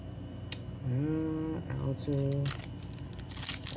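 A man's short wordless hum in two parts, held at a steady pitch, while trading cards are handled on a play mat; near the end, a quick run of crisp clicks and crinkling from cards and a booster pack wrapper being handled.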